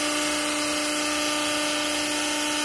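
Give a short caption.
Hydraulic power unit of a vertical clothing baler, an electric motor driving the hydraulic pump, running with a steady hum.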